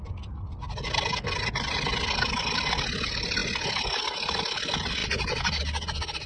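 Hacksaw cutting through the protruding end of an 8 mm coach bolt: a steady run of rasping metal-on-metal strokes that starts about half a second in and stops just before the end, over a low background rumble.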